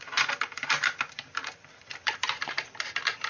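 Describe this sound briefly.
Scattered small plastic clicks and taps as the scooter's plastic handlebar cover parts are handled and pressed together.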